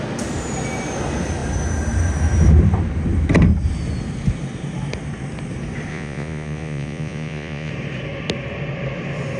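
Subway train doors sliding shut and closing with a thud about three seconds in, over the steady hum of the stopped train. Near the end, the Mitsubishi IGBT-VVVF inverter of the 3000R train begins its rising whine as the train starts to pull away.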